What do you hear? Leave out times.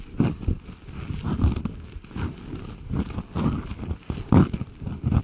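ASMR ear cleaning.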